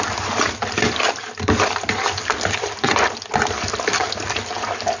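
Hands squishing and turning pieces of raw cleaned fish in a plastic bowl while rubbing salt into them: wet squelches with irregular small slaps and clicks.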